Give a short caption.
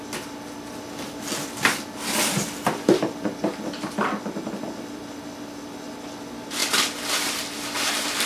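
Packaging and small objects being handled.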